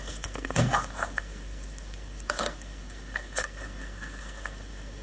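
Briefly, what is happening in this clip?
Hard plastic surprise-egg capsule being handled and pulled open: scraping, rattling handling noises.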